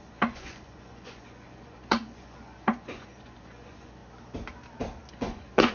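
A thick plastic bottle and a heated metal screwdriver being pressed into its base: a few scattered clicks and knocks, coming closer together near the end as the tip melts through, over a low steady hum.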